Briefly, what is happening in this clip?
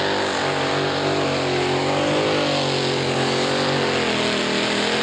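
Modified-class pulling tractor's engine running flat out under load during a pull, its pitch wavering up and down.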